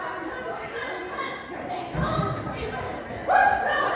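A dog barking as it runs an agility course, mixed with called-out voices that echo in a large hall. A louder call starts shortly before the end.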